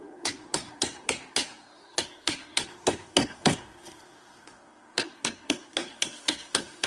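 Hammer knocking nails back in on a timber fence panel by its post, in two runs of quick sharp strikes, about three a second, with a pause of about a second and a half in the middle.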